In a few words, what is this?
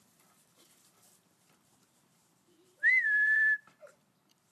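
whistle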